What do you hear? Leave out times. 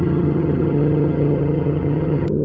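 Yamaha MT-10 SP's crossplane inline-four engine running through an Akrapovič exhaust.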